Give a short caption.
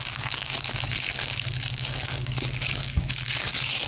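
Plastic shrink wrap being torn and peeled off a DVD case, a long run of crinkling and crackling.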